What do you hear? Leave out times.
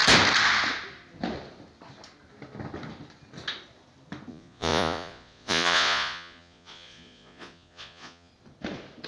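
Rifle shots echoing under a covered shooting range firing line.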